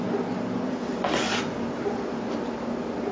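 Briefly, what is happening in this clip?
A kitchen knife cutting tomatoes and knocking on a plastic cutting board.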